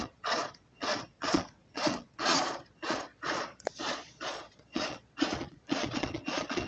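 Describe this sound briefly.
Underclocked iRobot Roomba running on carpet.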